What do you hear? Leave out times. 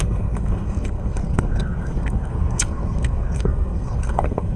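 Close-up chewing and biting of crunchy fruit: wet mouth sounds with many sharp, irregular crisp clicks.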